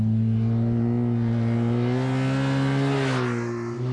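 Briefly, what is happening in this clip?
BMW HP2 Sport's 1170 cc boxer twin running hard on track, its pitch rising and falling as the rider works through the revs and gears. Several brief rushes of noise come as the bike sweeps past.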